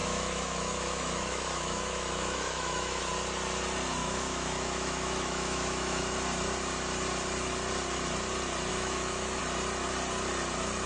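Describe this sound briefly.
Small single-cylinder air-cooled petrol engine of a walk-behind tiller running steadily under load as its tines dig and churn the soil.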